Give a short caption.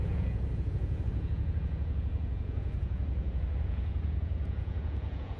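Zongshen 190 single-cylinder pit-bike engine idling with a steady, fast low pulsing rumble.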